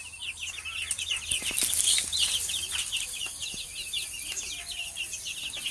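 A brood of baby chicks peeping: many quick, high-pitched cheeps overlapping in a steady stream, getting louder about a second in.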